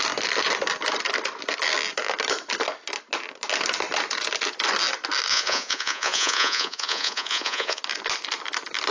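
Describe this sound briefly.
Plastic toy packaging crinkling and rustling right at the microphone, with many small plastic clicks, as action-figure accessories are pulled free.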